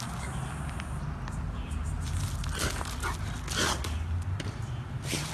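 A Rottweiler making a few short vocal sounds while playing, the loudest a sharp one about three and a half seconds in. Scattered light clicks and a low steady hum lie underneath.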